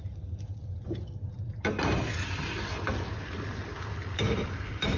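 Potato omelette sliding off a plate into a hot oiled frying pan, starting to sizzle about two seconds in and frying steadily after that. A spatula clacks sharply against the plate or pan twice near the end.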